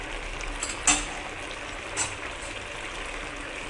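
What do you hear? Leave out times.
Jackfruit curry sizzling in a wok as it is stirred, the spoon knocking and scraping against the pan now and then.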